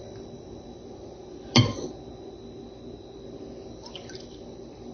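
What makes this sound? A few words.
ladle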